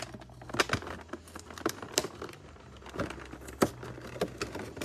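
Cardboard box of a Pokémon trading-card battle deck being handled and opened at the top: irregular sharp clicks and crinkles of card packaging.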